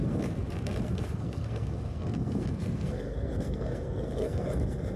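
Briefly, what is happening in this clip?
Honda Activa 3G scooter's small single-cylinder engine running as it is ridden over a rough gravel road, with a steady rumble of tyre and road noise.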